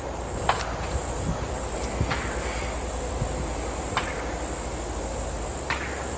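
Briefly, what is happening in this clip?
Insects chirring in a steady high-pitched drone, with a handful of sharp, widely spaced clicks.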